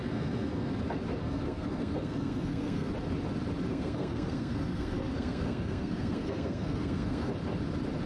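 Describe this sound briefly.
KiHa E130 diesel railcar running at speed: steady rumble of the train under way, with a faint steady whine over it.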